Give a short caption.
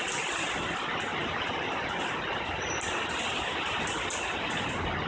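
Steady rain during a thunderstorm, an even hiss with scattered sharper crackles of drops.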